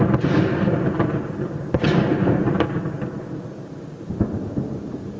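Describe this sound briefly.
Heavy explosions.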